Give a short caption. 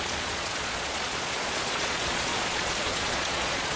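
Steady rain falling, individual drops heard as small clicks in the hiss.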